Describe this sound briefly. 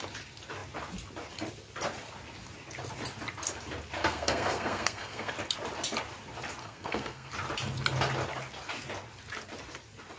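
A person chewing and eating food close to the microphone: irregular crunches and wet mouth clicks, with a few louder crunches.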